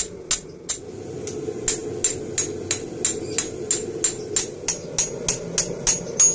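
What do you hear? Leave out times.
Hammer blows forging a red-hot Böhler N695 stainless steel knife blade on an anvil.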